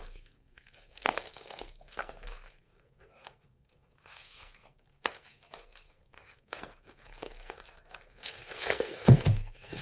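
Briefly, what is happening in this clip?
A tightly sealed parcel being torn and crinkled open by hand in irregular, stop-start bursts.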